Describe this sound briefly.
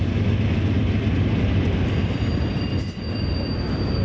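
Freight train passing close by.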